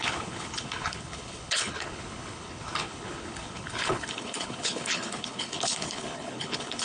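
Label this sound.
basting brush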